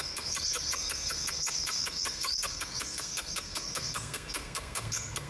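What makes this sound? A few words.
sunbird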